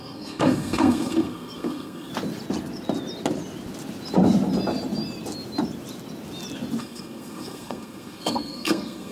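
Footsteps and knocks on a wooden deck, a few sharp ones about a second in, another about four seconds in and a cluster near the end, with small birds chirping faintly in the background.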